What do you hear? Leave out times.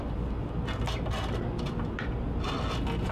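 Scattered clicks, taps and rustles of hands working a car's wiring harness and grommet, over a steady low hum.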